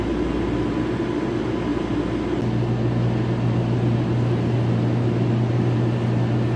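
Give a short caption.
Steady mechanical hum of refrigeration and cooling equipment.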